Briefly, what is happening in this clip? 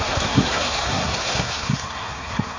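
Several dogs splashing through shallow lake water and swimming, an irregular, continuous splashing and sloshing.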